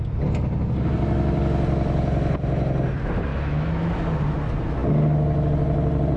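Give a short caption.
Semi-truck diesel engine running under load.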